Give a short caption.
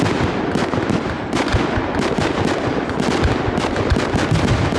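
Aerial fireworks shells bursting in a dense, unbroken run of rapid bangs and crackles.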